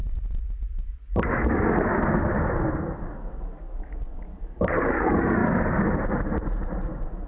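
Two gunshots about three and a half seconds apart, each followed by a long rolling echo that dies away over a couple of seconds, over a steady low rumble.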